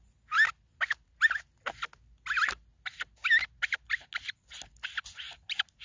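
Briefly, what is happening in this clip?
Kitchen knife sawing through the fresh, moist flesh of a resinous polypore (Ischnoderma resinosum) bracket on a log, each stroke giving a short squeak.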